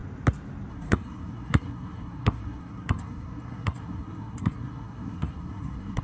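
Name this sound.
basketball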